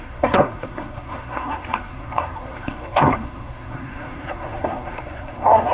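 An egg frying in a nonstick pan, with a faint sizzle and small spatter ticks, broken by two sharp knocks about two and a half seconds apart. Near the end a spatula scrapes under the egg in the pan.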